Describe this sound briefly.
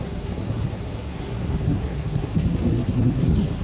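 Street traffic dominated by buses: a steady low engine hum from queued buses.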